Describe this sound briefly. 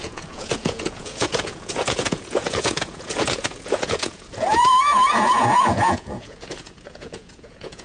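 Horses whinnying and galloping: a long, loud, quavering whinny falling in pitch.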